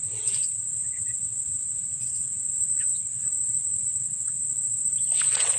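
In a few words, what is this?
insects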